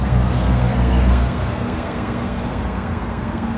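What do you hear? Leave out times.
Road traffic going by.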